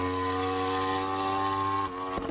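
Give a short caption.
Motorcycle engine under load.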